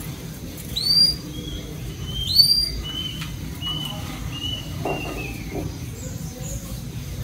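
Lovebirds chirping: two high, arched chirps about a second and a half apart, followed by a run of fainter short chirps.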